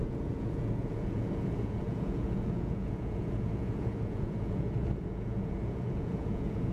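Steady low rumble of road and engine noise inside the cabin of a moving vehicle.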